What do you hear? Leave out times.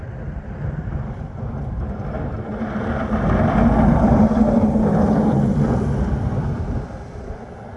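Fendt tractor with a front snow-plough blade passing close by, its diesel engine running under load as the blade pushes snow along the road.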